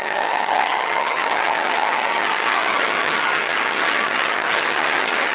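Audience applause, steady and dense clapping throughout, with a few shouts or whoops over it in the first second or so.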